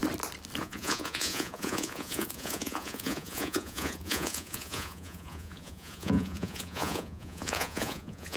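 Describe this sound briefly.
White slime mixed with green foam beads being kneaded, squeezed and stretched by hand, giving crackling clicks and pops at an uneven pace, denser in some stretches. This is the crunchy crackle ("çıtır") wanted from a bead-filled Instagram slime.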